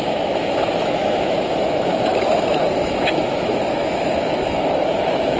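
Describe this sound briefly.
Steady rushing of water pouring through a river weir's sluice gates, an even low roar with a few faint clicks over it.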